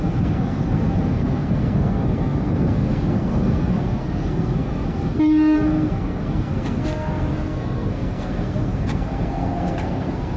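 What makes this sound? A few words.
ship horn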